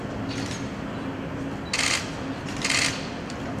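Steady low room hum with two short hissy rustles, about two and three seconds in.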